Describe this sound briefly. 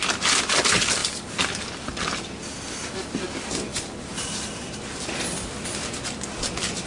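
Hands shaping soft rice-bran bread dough on flour-dusted baking parchment: the paper crinkles and rustles.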